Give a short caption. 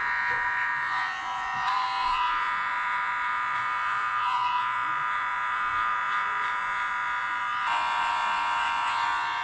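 Electric hair clipper buzzing steadily while it fades and cleans up a beard along the jawline. Its hum shifts slightly in pitch a few times as the clipper is worked against the hair.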